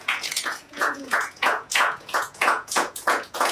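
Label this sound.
clapping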